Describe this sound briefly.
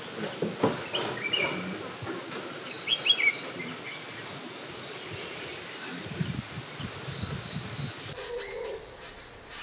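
Steady high-pitched insect drone.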